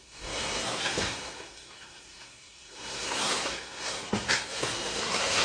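Rustling and scuffing of a person moving and crouching with a handheld camera and flashlight, with a few light knocks, two of them close together about four and a half seconds in.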